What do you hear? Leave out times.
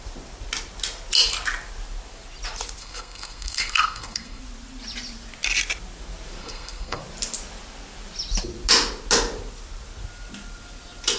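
Eggs being cracked against a glass mixing bowl, a scattering of sharp taps and clicks.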